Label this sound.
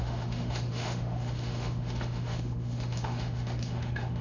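plastic packaging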